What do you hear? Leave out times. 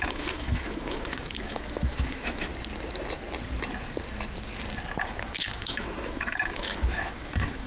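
A person chewing food eaten by hand.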